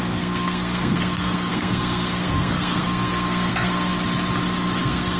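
A steady low hum made of several held tones, with a fainter high tone above it and a few faint clicks.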